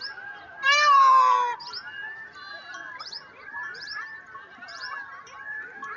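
Indian peafowl (peacock) giving one loud call about a second in, its pitch falling. Shorter, quieter chirps carry on after it.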